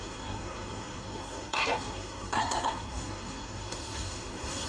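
Glass mixing bowl knocked and clinked by a hard object while flour is worked by hand: one sharp knock just under two seconds in, then a quick run of three or four clinks about half a second later.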